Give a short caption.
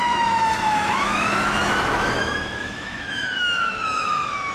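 Road traffic and a passing vehicle.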